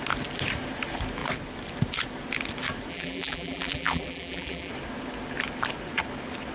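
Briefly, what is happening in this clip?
Homemade PVA-and-borax slime being pressed and kneaded by fingers on a glass tabletop. It gives sharp, sticky clicks and pops in irregular flurries, with a few short lulls.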